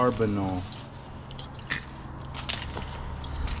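Metal belt buckles clinking and jangling as a bundle of belts is handled, in a scattered run of light clinks.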